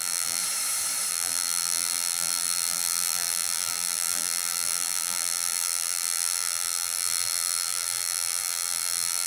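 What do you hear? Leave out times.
Steam locomotive, ex-Norfolk and Western 475, venting steam in a steady hiss.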